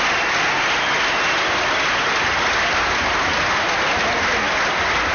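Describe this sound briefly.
Large stadium crowd applauding, a loud, dense wall of clapping.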